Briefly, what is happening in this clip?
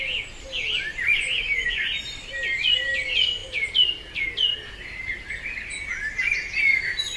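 Morning chorus of many songbirds, a recording laid over the picture.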